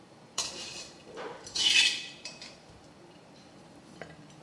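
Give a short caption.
A perforated metal serving spoon scraping and clinking against a metal karahi and a plate as chicken pieces are scooped out and served.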